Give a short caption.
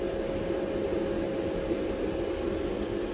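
Cooling fan of a MultiPro MIG-MAG 250NF G-KR inverter welding machine running with a steady hum while the machine stands switched on at idle.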